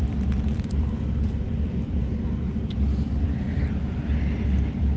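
A steady low background hum, with a few faint clicks.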